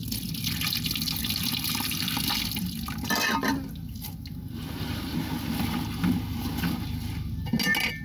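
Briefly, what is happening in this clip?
Hands pulling at and breaking rotted banana roots: crackling and rustling in stretches, with a few sharp snaps.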